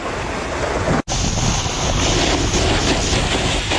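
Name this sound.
snowboard riding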